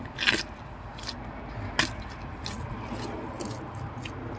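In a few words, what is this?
footsteps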